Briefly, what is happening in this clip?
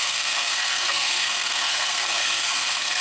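Clockwork spring motor of a 1935 Hoge Popeye tin wind-up rowboat toy running, its gears whirring steadily as the rowing mechanism works Popeye's arms and oars.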